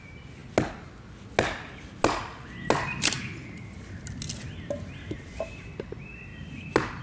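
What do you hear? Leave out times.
Small hatchet chopping wood: sharp, hard strikes in quick runs of two to four, with short pauses between the runs.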